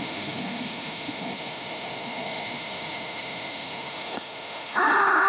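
A golf wedge strikes bunker sand once about four seconds in, a single short sharp hit, over a steady high drone of insects. A short voiced exclamation follows right after the shot.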